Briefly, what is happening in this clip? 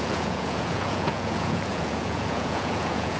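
Motor vessel under way: the steady rush of the bow wave and wake along the hull, with the low drone of the engine underneath.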